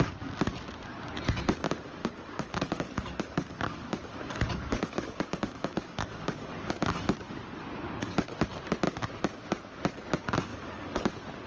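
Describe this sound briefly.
Fireworks going off overhead.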